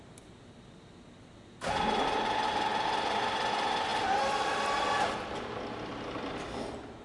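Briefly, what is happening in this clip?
WMW FU 400x1600 milling machine's electric drives and gearbox running with a steady whine.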